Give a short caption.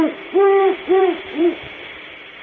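Great horned owls hooting in three bouts of short, deep notes.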